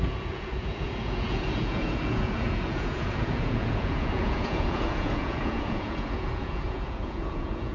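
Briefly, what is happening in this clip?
A class 643 Bombardier Talent diesel multiple unit passes close by at a level crossing.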